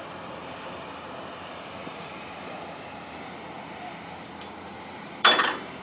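Steady engine drone of a river ferry's push tugboat under way, with wind noise. About five and a half seconds in there is one brief loud bump.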